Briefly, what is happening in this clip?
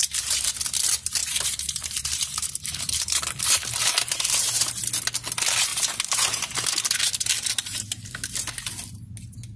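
Clear plastic wrapping being torn and crumpled off a toy's round plastic case.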